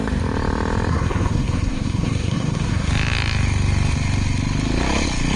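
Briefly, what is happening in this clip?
Single-cylinder four-stroke dual-sport motorcycle engine running under way, its revs rising and falling repeatedly as it rides over rough ground.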